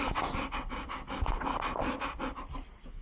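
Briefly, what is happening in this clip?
Dogs panting close to the microphone: a Rottweiler and a Labrador begging at the table.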